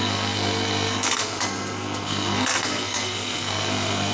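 Vibrating feeder trays of an LTEC-24 automatic capsule and tablet counting machine running with a steady low hum, with a few sharp clicks in two short clusters, about a second in and again near the three-second mark.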